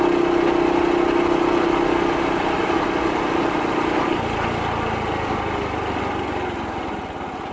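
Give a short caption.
Honda Super Cub 50's single-cylinder four-stroke engine running under way at a steady note.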